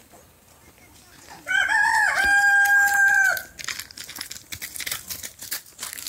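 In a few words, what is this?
rooster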